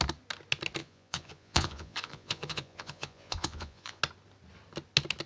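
Computer keyboard typing: uneven clusters of quick keystrokes with a few heavier key strikes, as HTML tags are edited.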